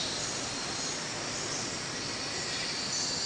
bird's soundscape and wind noise in trees, São Sebastião da Grama - SP, Brasil - bird's soundscape and wind noise in trees
This soundscape archive is supported by Projeto Café Gato-Mourisco – an eco-activism project host by Associação Embaúba and sponsors by our coffee brand that’s goals offer free biodiversity audiovisual content.